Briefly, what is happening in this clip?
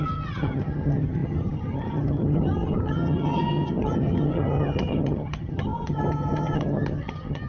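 High-pitched young voices calling and cheering at a youth softball game, with several long drawn-out calls, over a steady low wind rumble on the microphone.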